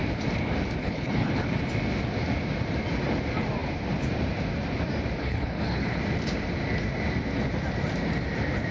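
Running noise heard inside an E2-series Tohoku Shinkansen car: a steady, even rumble of the train on the line, with a faint high whine held throughout.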